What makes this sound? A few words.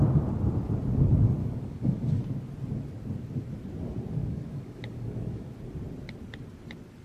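thunder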